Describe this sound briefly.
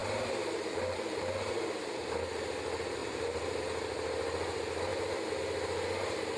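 Off-road trial prototype's engine held at high revs under load as it climbs a steep dirt bank.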